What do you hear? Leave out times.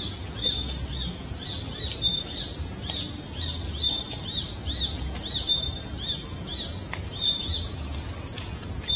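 Forest ambience.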